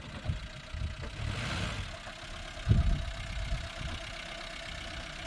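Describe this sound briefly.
A vehicle engine running at low revs, with irregular low thuds.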